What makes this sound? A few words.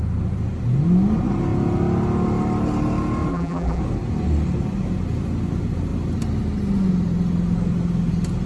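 car engine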